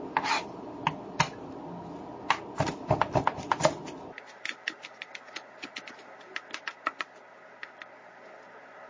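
Kitchen knife chopping garlic on a bamboo cutting board: sharp knocks of the blade on the wood, spaced strikes at first, then a quick run of chops about halfway through that thins out near the end.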